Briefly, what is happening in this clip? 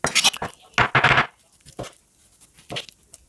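Chef's knife slicing raw chicken fillets on a bamboo cutting board.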